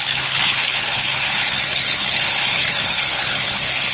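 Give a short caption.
Massey Ferguson tractors' diesel engines running hard under heavy load, a steady, even drone with no change in pitch.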